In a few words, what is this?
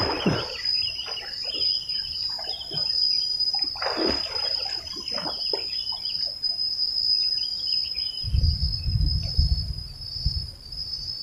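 water splashing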